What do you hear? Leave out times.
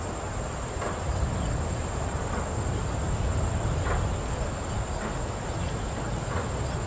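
Steady, high-pitched chorus of insects, with faint clicks and knocks now and then.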